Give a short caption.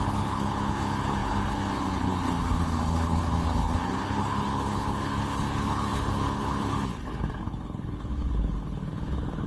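Paramotor engine running behind the propeller cage, its pitch sagging and climbing back several times as the throttle eases and opens.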